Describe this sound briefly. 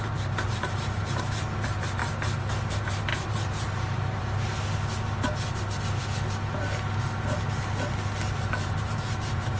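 A polish brush rubbing and scrubbing boot polish over the rough stone surface of a large ammonite fossil, with a steady low hum underneath and a few small clicks.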